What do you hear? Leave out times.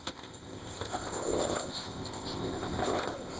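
Domestic pigeons in a loft.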